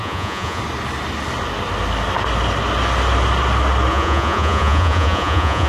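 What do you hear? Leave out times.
Diesel-electric locomotives of a long freight train growling loudly as they haul it at a crawl, one of the units having failed.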